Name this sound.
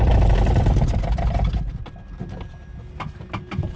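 aircraft engine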